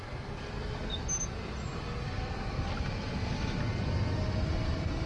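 E-Z-GO golf cart driving along pavement: a steady low rumble with a faint whine that rises gently in pitch from about two seconds in.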